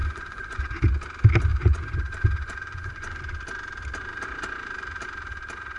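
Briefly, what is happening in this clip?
Dune buggy engine idling steadily.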